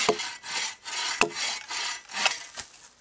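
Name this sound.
saw, hatchet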